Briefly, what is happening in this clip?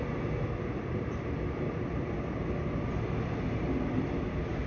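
Mitsubishi IGBT-VVVF inverter and traction motors of a Seoul Metro Line 6 train, heard from inside the car.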